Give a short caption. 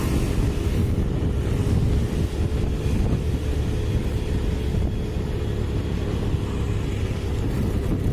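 Motorcycle engine running steadily while riding, with a dense low rumble of road and wind noise and a held, slightly wavering hum.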